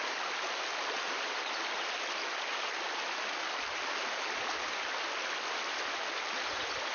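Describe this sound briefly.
Shallow stream rushing over a pebble and rock bed: a steady, unbroken babble of moving water.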